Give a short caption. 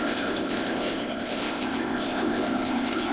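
Rollers of a long roller slide rattling steadily as a person rides down over them, growing louder as the rider nears the bottom.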